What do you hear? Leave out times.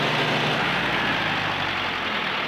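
1961 John Deere 2010 tractor's four-cylinder engine running.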